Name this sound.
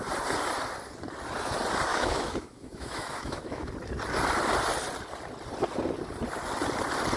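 skis on snow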